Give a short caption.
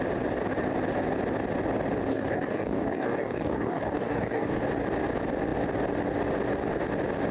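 Yamaha TW 125's single-cylinder four-stroke engine with an Akrapovic exhaust, running steadily at a constant cruising speed, with no revving up or down. Wind noise on the microphone runs under it.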